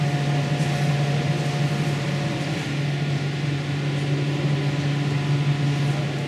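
Steady low mechanical hum with a constant droning tone; a fainter higher tone in it stops about two and a half seconds in.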